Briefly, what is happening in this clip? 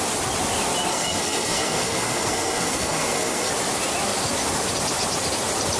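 Summer forest ambience.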